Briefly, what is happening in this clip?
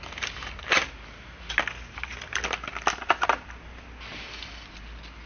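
Clear plastic blister pack crinkling and clicking in the hands as a rubber stabilizer damper is packed back into it.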